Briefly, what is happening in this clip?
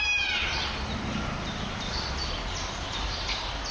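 Outdoor ambience with birds chirping faintly.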